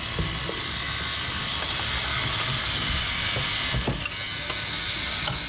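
Steering column of a squarebody Chevrolet Suburban being worked loose and pulled out of the dash: scattered knocks and rattles over a steady hiss.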